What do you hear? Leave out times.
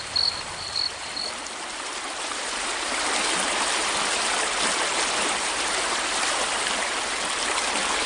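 Steady rushing of water, like tidal current flowing past the boat.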